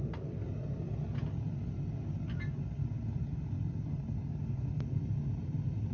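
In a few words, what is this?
gas burner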